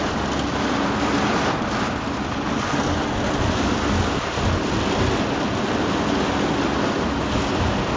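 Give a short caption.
Heavy rain beating steadily on a vehicle's roof and windscreen, heard from inside the cabin as a dense, unbroken hiss.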